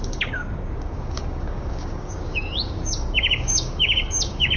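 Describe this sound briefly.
Nightingale singing: phrases of rapid repeated notes, whistles and trills.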